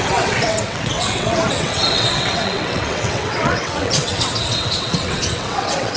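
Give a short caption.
Indoor basketball game.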